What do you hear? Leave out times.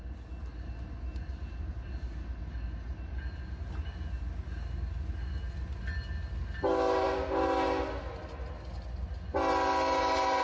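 Union Pacific GE C45AH diesel locomotive approaching and sounding its air horn.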